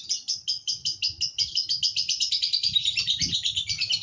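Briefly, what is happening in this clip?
Male Fischer's lovebird giving a long 'ngekek' chatter: a very rapid, unbroken trill of high chirps that wavers in pitch.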